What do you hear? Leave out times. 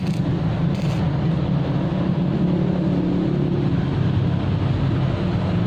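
A steady, loud, low machine drone with a steady pitch.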